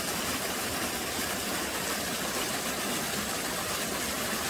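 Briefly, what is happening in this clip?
Small mountain-stream waterfall pouring and splashing over rocks: a steady rush of water.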